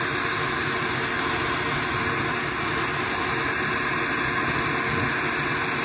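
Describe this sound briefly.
Flowbench running, pulling air through the port of a ported cylinder head.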